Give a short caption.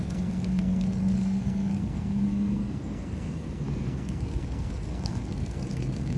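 Coach bus diesel engine pulling slowly away.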